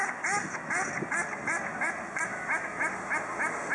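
A duck quacking in a fast, even run of short quacks, about three a second.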